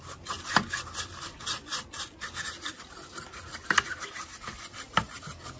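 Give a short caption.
A bristle brush scrubbing a dirty TV circuit board wet with cleaning liquid, in quick scratchy strokes.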